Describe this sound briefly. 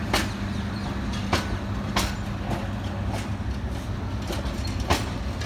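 Bangladesh Railway intercity passenger train pulling out of the station: a steady low drone and rumble of the train rolling past, with wheels clicking over the rail joints.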